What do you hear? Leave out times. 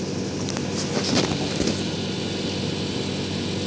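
A machine running steadily, a constant hum with several fixed tones.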